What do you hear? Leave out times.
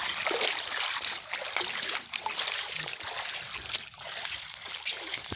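Feet wading through shallow water over a stony riverbed: steady splashing and sloshing, with a few sharp clicks of pebbles knocked underfoot.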